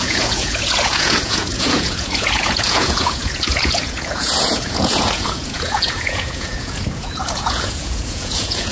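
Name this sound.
lapping waves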